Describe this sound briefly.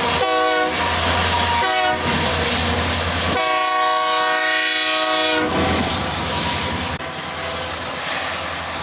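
Union Pacific diesel freight locomotives sounding their air horn in a series of long and short blasts, over the steady rumble of the engines and the wheels on the rails.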